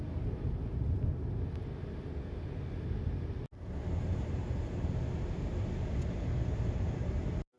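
Steady low rumble of road and tyre noise inside a moving car's cabin, broken once by a sudden cut about three and a half seconds in before the same noise carries on.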